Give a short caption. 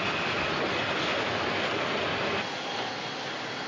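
Drinking-water bottling line running: conveyors and filling and capping machinery give a steady clattering noise with a thin high whine.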